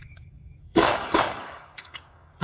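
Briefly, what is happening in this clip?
A shot-timer beep.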